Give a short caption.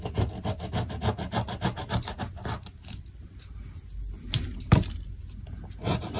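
Scraping and rubbing on a Samsung Galaxy Tab A7 tablet as it is taken apart, in fast, dense strokes broken by a few short pauses.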